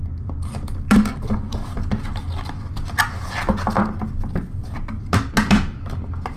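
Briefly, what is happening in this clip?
Hands handling a black box with a foam insert and a plastic graded-card slab: a few sharp clacks.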